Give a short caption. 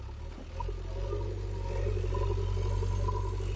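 JCB 3DX backhoe loader's diesel engine running hard as the front bucket digs into a soil pile.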